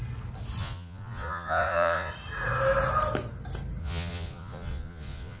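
A rooster crowing once in the background, starting about a second in and lasting about two seconds, with short scrapes of a blade peeling a starchy root before and after it.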